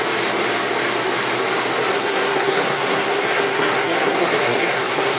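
Motor-driven spinning machine turning a metal degh while a cloth pad is held against the spinning surface to polish it: a steady whirring hiss with no breaks.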